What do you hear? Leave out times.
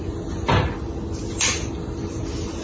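Handling sounds as a disposable plastic glove is pulled off.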